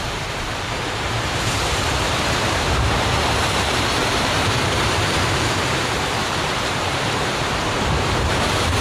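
Ocean surf washing steadily, rising and falling in slow swells.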